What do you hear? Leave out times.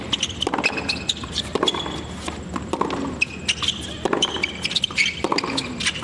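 Hard-court tennis rally.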